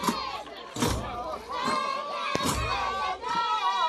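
Ahwash: a group of voices singing together loudly, with deep strikes of large hand-held frame drums about once a second. Near the end one high note is held for a while.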